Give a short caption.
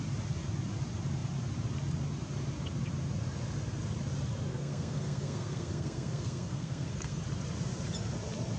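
A steady low outdoor rumble without a clear beat, with faint voices and a few light ticks now and then.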